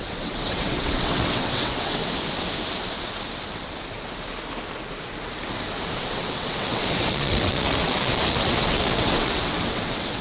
梅石村, Nangan Township - Sound of the waves
In front of the small temple, Sound of the waves